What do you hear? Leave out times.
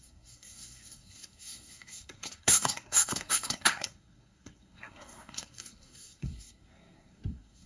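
Handling noises from a plastic foaming-pump bottle of face wash being unlocked and pumped.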